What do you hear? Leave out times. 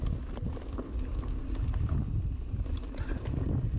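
Rockrider AM 100S mountain bike riding over a rough trail: wind rumbling on the microphone, with frequent sharp clicks and knocks from the bike rattling over the ground, growing louder as the ride goes on.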